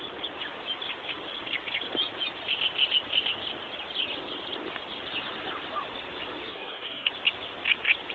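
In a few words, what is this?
wildlife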